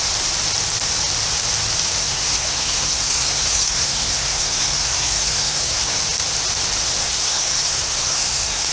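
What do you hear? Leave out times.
Steady hiss of rain falling on the forest foliage, with scattered faint drip ticks.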